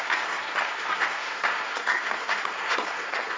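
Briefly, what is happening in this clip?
A large audience applauding steadily, with many individual claps standing out.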